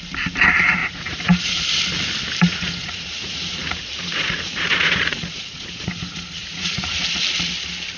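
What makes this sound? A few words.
boat hull water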